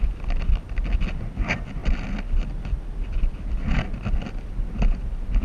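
Hiking boots stepping and scuffing on a sandstone trail with grit underfoot: irregular scrapes and taps about a second apart, over a low wind rumble on the microphone.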